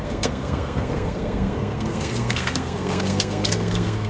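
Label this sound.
car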